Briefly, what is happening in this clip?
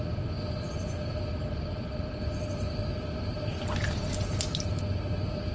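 Eerie ambient drone of steady held tones over a low rumble.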